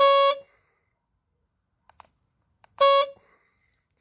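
Citroën 2CV's horn sounded by remote control: two short, loud single-pitch beeps about three seconds apart, with faint clicks just before each.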